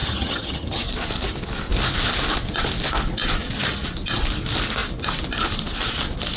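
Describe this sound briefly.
Bibim naengmyeon noodles being tossed with spicy sauce using wooden chopsticks in a stainless steel bowl.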